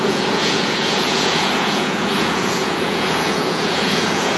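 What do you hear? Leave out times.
Boeing 747-8i jetliner's four GEnx turbofan engines running at taxi power as the plane taxis and turns.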